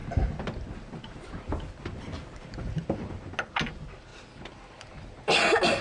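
Small plastic cups being handled and set down on a wooden tabletop: a scatter of light clicks and knocks, with a sharper knock just before 4 s. About 5.3 s in, a loud, brief rush of noise lasting about half a second.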